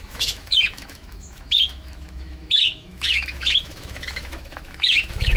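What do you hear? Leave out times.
A flock of budgerigars chirping, many short calls overlapping in quick succession, with wing flutters as birds fly between perches and feeding bowls.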